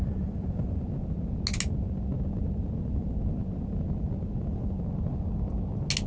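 Steady low background hum with two brief sharp clicks, about one and a half seconds in and again near the end.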